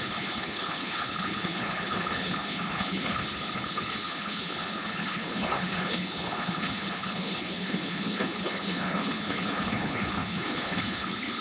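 Steady hiss of steam from a GWR 2-6-2 Prairie tank steam locomotive as it moves slowly away.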